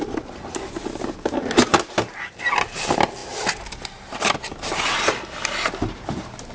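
A cardboard toy box being opened by hand and its clear plastic tray pulled out: irregular crinkling, rustling and tapping of cardboard and plastic packaging, with louder handling bursts in the middle.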